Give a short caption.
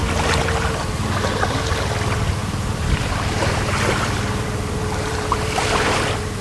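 Crab boat's engine idling with a steady low hum and a faint steady whine above it. Gusts of wind hit the microphone with low thumps.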